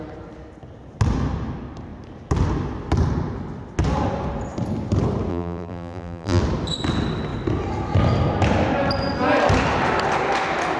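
Basketball bouncing on a hardwood gym floor: a handful of sharp bounces that ring in the large hall. Players' voices call out during play, growing louder for a couple of seconds past the middle.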